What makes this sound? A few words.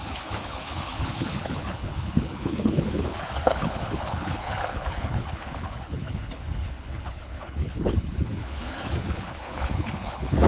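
wind noise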